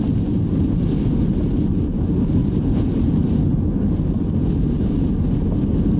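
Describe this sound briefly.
Steady low rumble of a car driving on a wet road, heard from inside the cabin: engine and tyre noise with a faint hiss above it.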